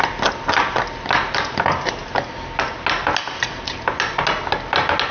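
Metal spoon clinking against a glass mixing bowl while stirring a thick powdered-sugar glaze: irregular light clinks that come faster in the second half.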